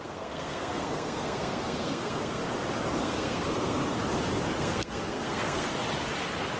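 Sea surf breaking and washing over shoreline rocks: a steady rushing that swells a little toward the middle, with wind on the microphone.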